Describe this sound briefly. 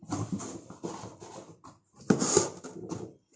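Cardboard box flaps being pulled free of their locking tabs and folded open by hand, with irregular rustling and scraping.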